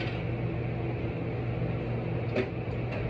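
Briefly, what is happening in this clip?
Kitchen work: a steady machine hum runs throughout, with scattered clinks and knocks of dishes, pans and utensils being handled.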